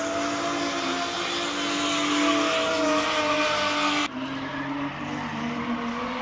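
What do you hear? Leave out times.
Two BMW E36 drift cars, an M3 and a red Compact, drifting in tandem: engines revving up and down at high revs, with tyres squealing and skidding under the slides.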